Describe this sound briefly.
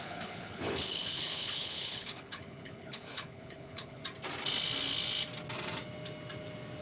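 Small machine running in three short bursts, with scattered clicks and a faint steady hum.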